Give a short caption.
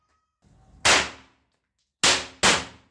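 Diwali firecrackers going off: about a dozen sharp bangs at irregular intervals, some in quick pairs and triples.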